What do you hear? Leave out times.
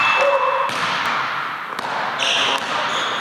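A basketball bouncing on an indoor gym court in a one-on-one game: repeated sharp thuds that echo in the large hall, with short high sneaker squeaks a few times.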